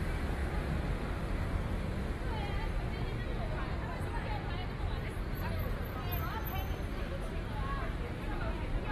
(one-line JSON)
{"title": "Fùxīng North Rd, Taipei, Taiwan - Traffic noise", "date": "2012-11-09 13:26:00", "latitude": "25.05", "longitude": "121.54", "altitude": "24", "timezone": "Asia/Taipei"}